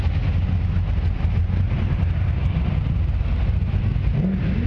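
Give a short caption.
Classic cars driving slowly past one after another, their engines running at low speed.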